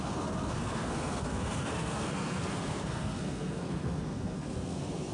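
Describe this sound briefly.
Ocean surf washing onto a beach, a steady rush of waves mixed with wind.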